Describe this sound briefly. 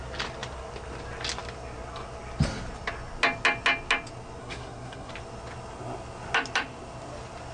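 A hammer tapping the steel rods of a DR class 01.5 steam locomotive's running gear.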